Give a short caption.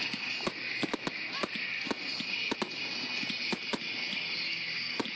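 Aerial firework shells bursting in quick succession in a finale barrage.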